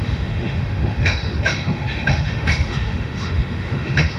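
Empty open-top rock cars of a freight train rolling past: a steady low rumble with sharp clanks and clicks every second or so, irregularly spaced.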